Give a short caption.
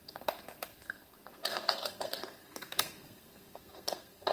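Flame-point Siamese cat chewing and crunching its food from a bowl: a faint, irregular run of short crunches, some in quick clusters.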